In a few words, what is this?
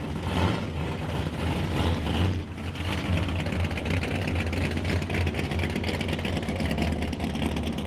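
car engine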